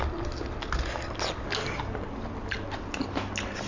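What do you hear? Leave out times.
Close-up eating sounds: biting, chewing and crunching on fried bora fritters eaten by hand, with many small crackles scattered throughout.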